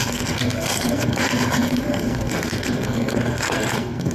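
Skylanders Battlecast trading-card booster pack wrapper crinkling and tearing as it is opened by hand, in irregular crackly rustles.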